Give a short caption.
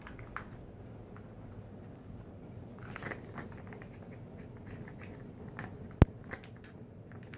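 A cat batting a ball around a plastic circular track toy: scattered light clicks and short rattling runs as the ball rolls in the track and paws tap the plastic.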